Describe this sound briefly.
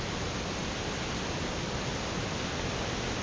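Whitewater of a steep mountain river rushing and tumbling over boulders: a steady rush of water that grows gradually louder.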